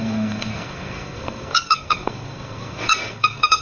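Squeaker in a plush dog toy squeezed during play: a few short, high squeaks about two seconds in, then a quick run of squeaks near the end, each at the same pitch.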